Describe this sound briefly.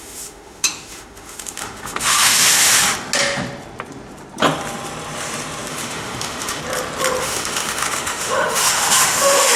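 Wide steel band saw blade being worked by hand on a metal bench.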